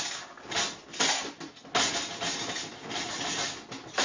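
Popped corn being dumped out of a tipped stainless-steel popcorn-machine kettle: a series of rustling, rattling pours, about six in a row, some lasting nearly a second.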